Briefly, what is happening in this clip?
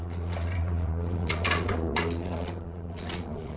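Scattered light clicks and metallic clinks of hand tools and parts being handled.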